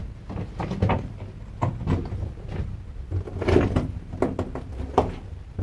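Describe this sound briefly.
Footsteps crunching and scuffing over loose rock and gravel on the floor of a narrow mine tunnel, in an irregular series of short steps.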